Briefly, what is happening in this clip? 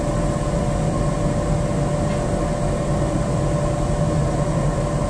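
Steady hum of running industrial boiler-room machinery, with a constant high whine over a low drone.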